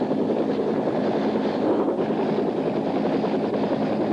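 Bell UH-1 Huey helicopter running: a steady din of rotor and turbine noise with a fast, even flutter.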